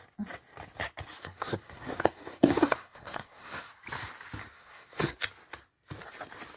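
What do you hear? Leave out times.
Cardboard packaging and plastic wrap being handled: irregular rustling, scraping and small knocks.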